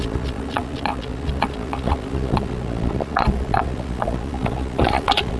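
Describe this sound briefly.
Footsteps crunching through dry leaves and twigs.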